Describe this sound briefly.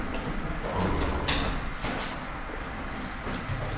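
Billiard hall background: low talk from people around the tables and scattered sharp clacks of carom billiard balls striking, about half a dozen over the span.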